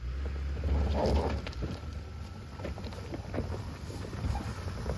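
Hyundai Santa Cruz pickup crawling up a rocky dirt trail: a low rumble of engine and wind on the microphone that jumps up a moment in, with the tyres crunching and knocking over loose rocks and gravel.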